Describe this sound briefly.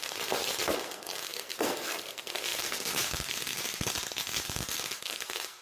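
Fireworks going off.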